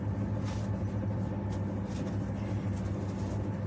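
Steady running noise inside a moving passenger train carriage: a low hum with a few faint clicks and rattles.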